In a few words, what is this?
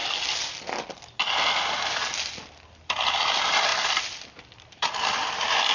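rake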